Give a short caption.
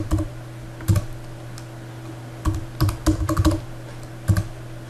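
Typing on a computer keyboard: irregular runs of keystrokes with short pauses between them, over a steady low hum.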